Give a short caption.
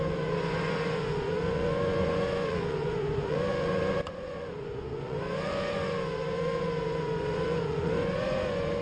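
Racing quadcopter's electric motors and propellers whining steadily, the pitch wavering up and down with the throttle as it flies.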